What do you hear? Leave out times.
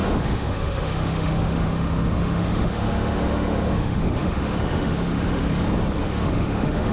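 Motor vehicle engine running steadily while under way, with a continuous rush of road and wind noise.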